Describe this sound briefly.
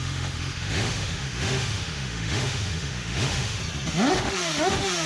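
BMW S1000R inline-four with an Akrapovic exhaust idling steadily.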